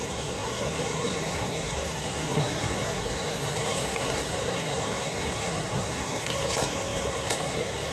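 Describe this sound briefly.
Shoe sole being pried and peeled away from a suede boot upper with a metal rod and by hand, with a few sharp cracks as the glue lets go, over a steady hum.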